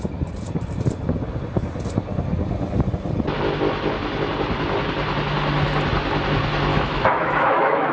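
AH-1 Super Cobra attack helicopter in flight: steady rotor and engine noise with a low hum. The sound changes abruptly twice, about three and seven seconds in.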